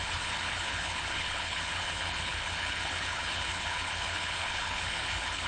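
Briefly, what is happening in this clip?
Steady background hiss with a low hum and a thin steady high tone.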